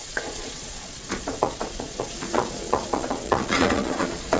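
Duck eggs, shrimp and shiitake mushrooms sizzling in a hot stone-coated wok while a wooden spatula stirs and scrapes them: a steady frying hiss under repeated short scraping strokes, busiest near the end.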